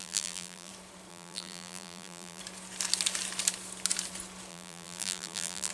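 Plastic bag of a carburetor rebuild kit crinkling as it is handled, in short spells of rustling about two and a half seconds in and again near the end, over a steady low hum.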